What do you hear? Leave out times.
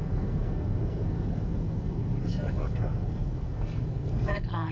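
Car engine and tyre noise heard from inside the cabin while driving: a steady low rumble.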